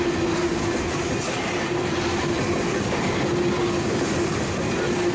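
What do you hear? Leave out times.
Freight train of covered hoppers and tank cars rolling past close by: a steady rumble and clatter of steel wheels on the rails.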